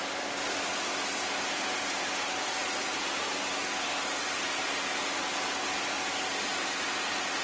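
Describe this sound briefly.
Yanmar AE447 combine harvester running steadily while cutting and threshing wheat: a loud, even mechanical din with a steady hum, heard close up from the operator's seat.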